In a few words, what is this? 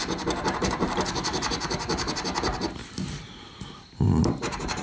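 scratchcard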